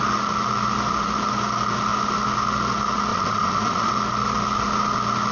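Room tone: a steady hiss with a constant low hum and no distinct events.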